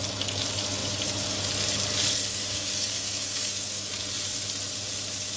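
Pork and vegetables sizzling in a hot wok, a steady watery hiss as they are stirred with a spatula, with a few light scrapes and a swell about two seconds in. A low steady hum runs underneath.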